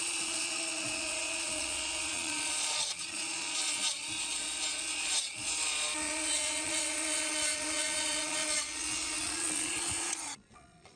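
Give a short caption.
Dremel rotary tool running at high speed with a steady whine while drilling holes in a door-frame part.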